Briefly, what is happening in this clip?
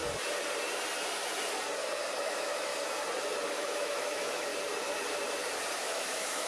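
Handheld hair dryer running steadily, blowing hair dry over a round brush.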